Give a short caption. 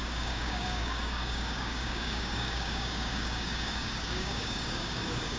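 Steady low hum and hiss inside the cab of a Shonan Monorail car standing at a station.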